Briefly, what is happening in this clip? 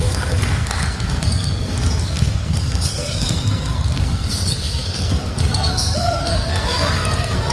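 Sound of a basketball game on a hardwood gym court: players' voices calling out over one another, a basketball bouncing and sneakers squeaking, over a steady low rumble.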